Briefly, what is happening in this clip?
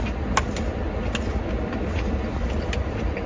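Eating a salad with a spoon: chewing lettuce, with scattered small clicks and scrapes of a spoon in a plastic salad bowl. A steady low car-cabin rumble runs underneath.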